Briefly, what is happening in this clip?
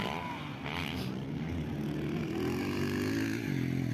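Motocross dirt bike engines revving hard on the track, the pitch rising and falling as the riders work the throttle.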